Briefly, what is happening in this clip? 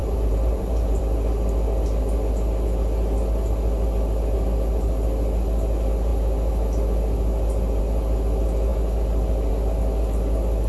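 A steady low hum with an even hiss over it, unchanging throughout, with a few faint tiny ticks.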